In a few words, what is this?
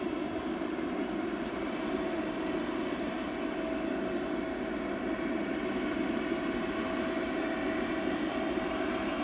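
jet engine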